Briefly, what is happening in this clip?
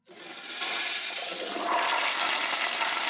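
Toilet flushing.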